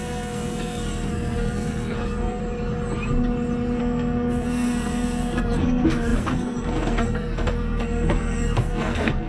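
JCB 3CX backhoe loader's diesel engine running under load with a steady hydraulic whine as the backhoe arm works, the whine strengthening for a couple of seconds around the middle. In the second half come a run of clanks and knocks from the bucket and boom linkage.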